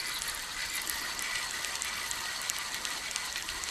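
Steady wind rumble on the microphone and small waves lapping at the bank, with a faint steady high tone and a few light ticks.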